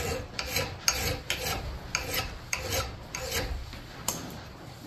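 A hand file scraping in quick strokes across the steel bit of a Collens double bit axe, sharpening the edge and raising a burr: about two to three strokes a second, stopping about four seconds in after one last stroke.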